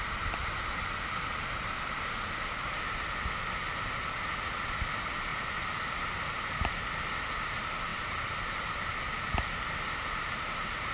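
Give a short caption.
Lower Wallace Falls rushing steadily, a full, even sound of cascading water.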